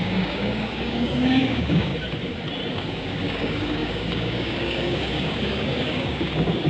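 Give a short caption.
Bus engine running as heard from inside the moving bus, with road noise.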